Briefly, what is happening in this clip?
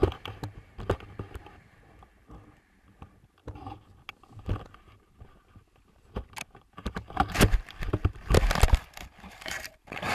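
Knocks, rattling and scraping right at the camera as a tandem paraglider harness touches down and slides into the grass.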